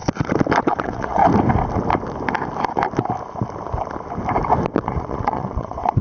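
Water sloshing and gurgling around a camera held at the surface of a shallow puddle, with irregular knocks and clicks from the camera being handled against the water and the microphone.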